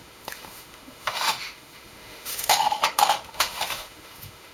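Metallic clattering and clinking from a Neva-2 knitting machine's needle bed, in three short bouts, the loudest about halfway through.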